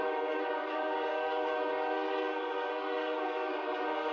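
Multi-chime air horn of the lead locomotive, CMQ GP38-3M 3812, sounding one long, loud, steady blast, several notes held together as a chord.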